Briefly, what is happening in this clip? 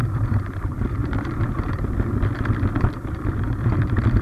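Mountain bike riding a dirt forest singletrack, heard through a camera carried on the bike: a steady low noise of the tyres on the trail and the shaking camera, with many scattered sharp knocks and rattles from the bumps.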